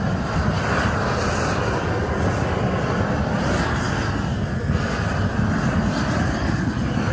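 Hose-fed gas burner with a steady rushing roar of flame, singeing the bristles off a slaughtered pig's carcass.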